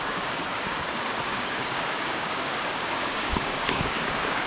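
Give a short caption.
Rain-swollen, muddy stream rushing over and around rocks below a waterfall: a steady rush of water.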